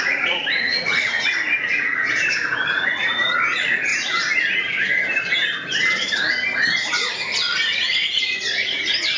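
White-rumped shama singing loudly in a dense, unbroken stream of rapid whistles, sweeps and trills, overlapped by other caged songbirds singing at the same time.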